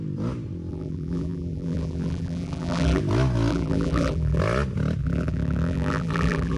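A small trail motorcycle's engine revving up and down repeatedly, with knocks, as the rider tries to climb over tree roots.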